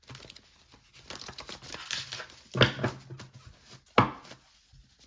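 Paper cards and sheets being handled and shuffled on a desk: rustling and light clicks, with two sharp knocks about two and a half and four seconds in.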